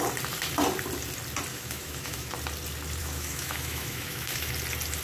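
Sliced onions and garlic frying in oil in an aluminium kadai, a steady sizzle, with a steel spoon clinking and scraping against the pan a few times as they are stirred. The onions are about half cooked.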